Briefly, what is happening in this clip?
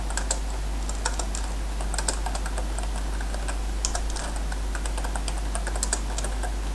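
Typing on a computer keyboard: irregular runs of quick key clicks with short pauses between words, over a steady low hum.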